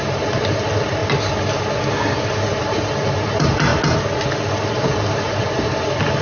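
Chicken feet bubbling at a boil in sauce in a nonstick frying pan while a wooden spatula stirs them. About three and a half seconds in, the spatula knocks three times in quick succession against the pan, with a single lighter knock near the end.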